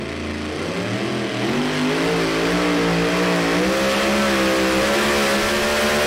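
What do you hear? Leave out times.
Supercharged engine of a super modified two-wheel-drive pulling truck under full throttle on a pull.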